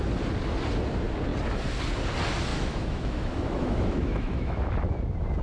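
Wind buffeting the microphone over the rush and hiss of waves breaking along the hull of a sailing yacht heeled over in rough sea. The water hiss swells now and then.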